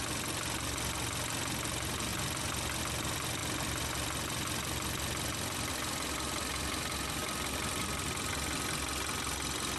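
A 2013 Kia Soul's 1.6-litre GDI four-cylinder engine idling steadily, with a rapid, even clicking from the top end that the owner puts down to the lifters. The oil is dosed with engine flush and automatic transmission fluid to free up oil control rings in an engine that burns oil.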